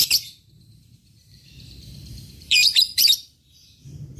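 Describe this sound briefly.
Lovebird calling.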